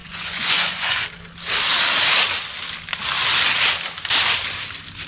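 Rustling and scuffing of clothing and gear in about five bursts, the longest a little after one and a half seconds in, as a person shifts about and settles in a wooden tree stand.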